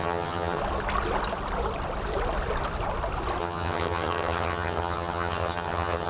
Joneliškės, Lithuania - winter crystal river
winter crystal river
Utenos apskritis, Lietuva, 12 January